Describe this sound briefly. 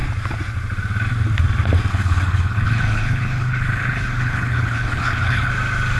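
Suzuki ATV's single-cylinder four-stroke engine running steadily at low throttle, with short knocks and clatter from the quad jolting over the rough trail.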